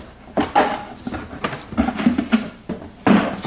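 Large cardboard box being handled and shifted on a countertop: cardboard scraping and rustling with a few knocks, the loudest about three seconds in.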